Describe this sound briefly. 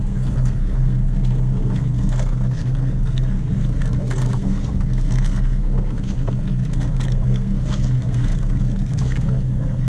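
A fishing boat's engine running steadily with a constant low hum.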